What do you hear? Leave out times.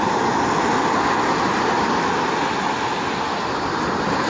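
Ocean surf breaking and washing up the beach, a steady rushing wash that slowly swells and eases.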